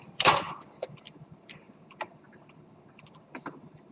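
Foosball play on a Tornado table: the ball is struck by the foosmen and knocks against the table, giving sharp clacks. One loud crack comes about half a second in, then scattered lighter knocks.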